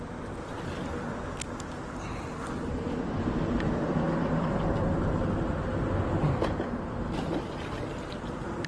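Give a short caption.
Road traffic on the bridge overhead.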